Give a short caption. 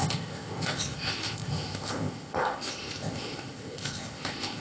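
Scattered clinks and knocks of a stainless-steel mixer-grinder jar against a steel plate as ground dal paste is tipped and scraped out of it by hand.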